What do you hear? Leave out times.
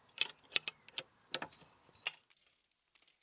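Hand tools clicking and clinking on the steel undercarriage of a mini excavator as bolts are fitted and fastened.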